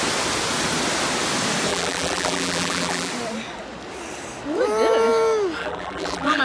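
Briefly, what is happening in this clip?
Large waterfall cascading over rock.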